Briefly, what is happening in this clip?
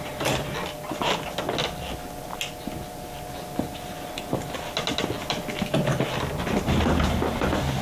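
Irregular light clicks and knocks of a door being opened and people moving about and handling things.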